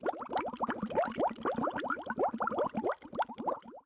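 Bubbling water: a rapid, irregular stream of bubble plops, each a quick rising blip, starting just after the opening and cutting off suddenly at the end.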